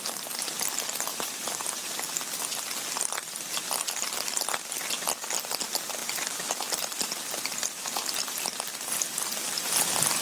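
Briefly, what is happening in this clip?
Rain falling and dripping onto wet pavement: a steady wash of noise dotted with many small drip ticks, growing slightly louder.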